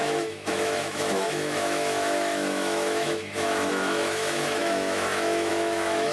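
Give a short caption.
Scattered knocks and clicks.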